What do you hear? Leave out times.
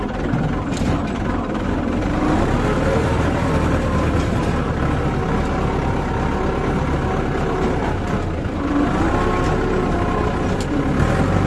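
Tractor engine running steadily under load, driving a straw baler through its PTO shaft.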